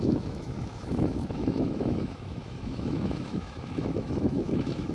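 Cessna 152's four-cylinder Lycoming engine and propeller running at low taxi power, heard as an uneven low drone.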